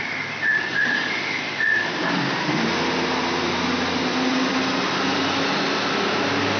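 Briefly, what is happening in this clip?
Heavy forklift's engine running as the truck drives off.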